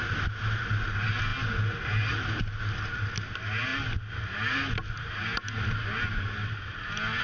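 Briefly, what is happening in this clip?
Racing snowmobile engine running hard, its pitch rising and falling again and again as the throttle is worked, heard from a helmet-mounted camera.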